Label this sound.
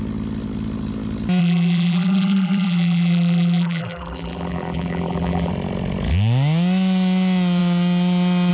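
chainsaw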